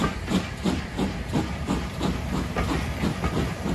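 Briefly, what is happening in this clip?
Chocolate-and-cream passenger coaches rolling past at close range, their wheels clicking steadily over the rail joints.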